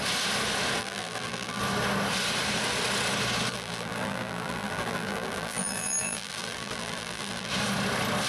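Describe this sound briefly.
Railway track tamping machine at work: its engine runs steadily under a loud clattering mechanical noise from the tamping units.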